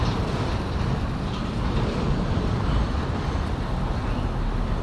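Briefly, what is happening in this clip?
Busy road traffic: the engines and tyres of passing lorries, minibuses, cars and motorcycles make a steady low rumble.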